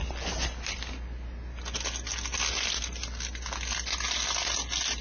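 Rustling and crackling handling noise of a webcam being moved about, pressed against clothing, over a steady low hum.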